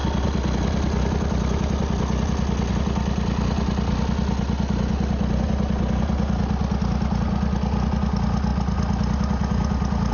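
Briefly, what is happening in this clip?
1971 BSA Rocket III Mk2's 740 cc three-cylinder engine idling steadily.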